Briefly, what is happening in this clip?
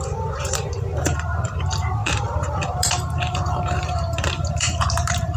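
Close-up eating sounds: a person biting and chewing crunchy crackers and spicy chicken noodles, with sharp crunches over wet chewing.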